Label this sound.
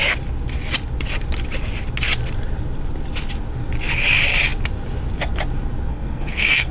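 pencil on paper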